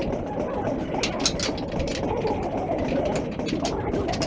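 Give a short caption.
Scattered clicks and taps from a metal coffee-table frame and its packaging being handled during assembly, over a continuous wavering mid-pitched background sound.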